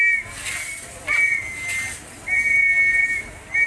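A whistle blown in four blasts, one short and then three longer ones, each sounding two close notes at once, setting the beat for an Akamba traditional dance.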